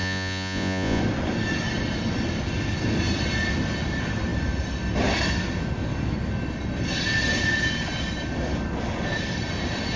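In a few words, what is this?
train wheels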